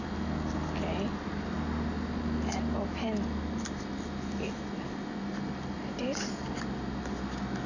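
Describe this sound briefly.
Steady low room hum with a few light clicks and ticks of steel instruments and suture packaging being handled.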